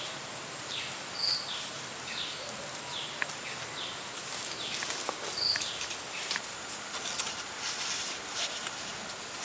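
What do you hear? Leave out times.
Outdoor rural ambience: a steady high hiss like insects.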